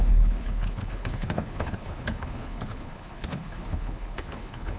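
Typing on a computer keyboard: irregular, rapid key clicks as a line of text is typed, with a low rumble in the first half-second.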